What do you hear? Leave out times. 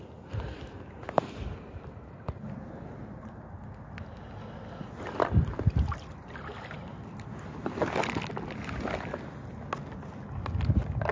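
Shallow river water sloshing irregularly around a steelhead held on a rope stringer at the water's edge, with scattered sharp clicks and knocks and a couple of louder swells.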